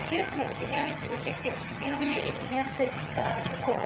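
A tour guide's voice talking at a distance, hard to make out over background noise.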